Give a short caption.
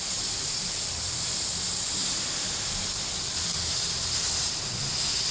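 Homemade hot-wire foam cutter's heated stainless steel wire melting its way through a foam piece pushed slowly across the table, a steady faint hiss.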